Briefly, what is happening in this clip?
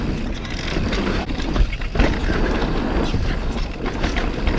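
Mountain bike rolling fast down a dirt forest trail.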